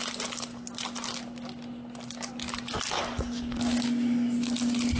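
Clear plastic wrapping around a sewing kit's plastic case crinkling and crackling as it is handled and pulled open, with a cluster of louder clicks about three seconds in.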